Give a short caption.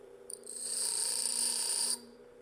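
Bench grinder running with a steady hum.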